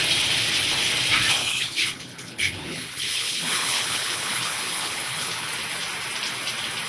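Water spraying at full flow from a Roadrunner 1.59-gallon-per-minute low-flow shower head into a bathtub, waiting to run warm. The spray is briefly broken up about two seconds in, then runs steadier and a little quieter from about three seconds.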